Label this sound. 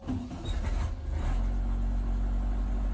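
car engine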